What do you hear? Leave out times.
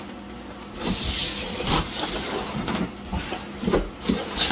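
Rustling and handling noise as a box is picked up and brought over, with a few sharp light knocks along the way.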